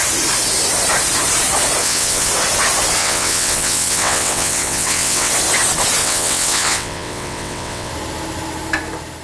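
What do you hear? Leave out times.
Arc welding on a steel ship's hatch.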